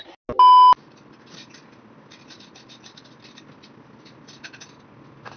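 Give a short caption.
A man's wheezing, high-pitched laughter breaks off.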